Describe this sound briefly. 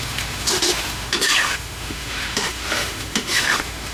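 Food sizzling in a wok while a metal spatula is stirred through it, scraping and clinking against the pan again and again at an uneven pace.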